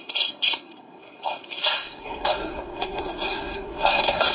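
Small metal clicks and clinks of a nut and bolt being run along a metal garage door opener rail and tightened by hand: a quick run of clicks at first, scattered clinks in the middle, and a short metallic scrape near the end.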